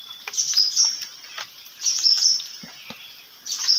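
Small birds chirping in three short bursts of high, quick notes, about one and a half seconds apart.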